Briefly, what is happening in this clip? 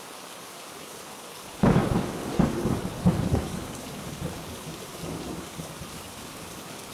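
Steady rain falling on shallow water.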